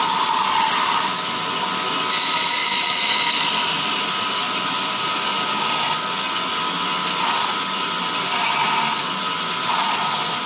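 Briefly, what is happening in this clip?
Band saw running with a steady high hum.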